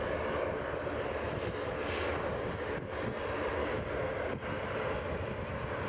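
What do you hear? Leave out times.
Fokker 50 twin-turboprop (Pratt & Whitney PW125B engines, six-blade propellers) running on the runway.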